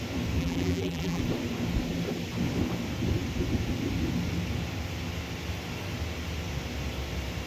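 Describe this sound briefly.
A continuous low rumble of distant jet aircraft across an airfield, with a faint steady hum underneath, swelling and easing slightly without a break.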